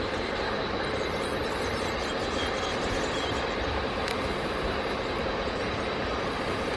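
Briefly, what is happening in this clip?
Electric motors and gearboxes of RC model construction vehicles whining steadily.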